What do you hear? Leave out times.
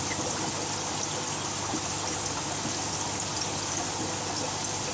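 Steady trickling and splashing of aquarium water, the kind of flow a filter return makes falling into the tank.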